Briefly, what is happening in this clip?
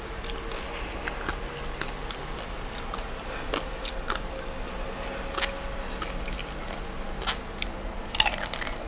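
Close-miked eating sounds: wet chewing of noodles.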